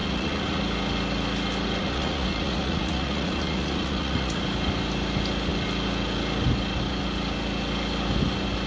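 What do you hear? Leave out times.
A steady machine hum runs throughout, with a few scattered sharp knocks of a knife on a plastic cutting board as green onions are sliced.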